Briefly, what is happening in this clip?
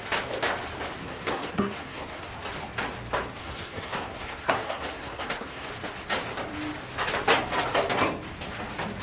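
A chicken making soft, low cooing calls.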